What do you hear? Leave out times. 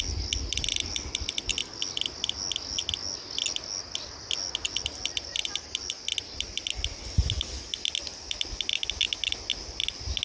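Rapid, irregular clicks from a handheld gamma radiation detector, each click a detected gamma photon. The rate matches a background dose rate of about 0.10 microsieverts per hour from the field's soil.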